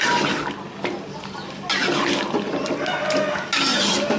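Metal spatula stirring chicken pieces in thick coconut milk in a wok. There are three stirring strokes about two seconds apart, with small clicks between them.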